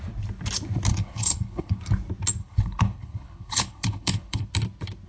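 Irregular clicks and light metallic taps from hands screwing up the threaded collar over the 90-degree angle head on a Gesipa cordless rivet gun's nose, with a sharper click about three seconds in.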